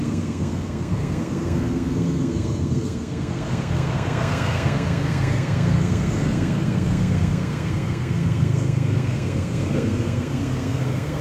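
Street traffic: a motor vehicle engine running with a steady low rumble, with a passing vehicle rising and fading about four and a half seconds in.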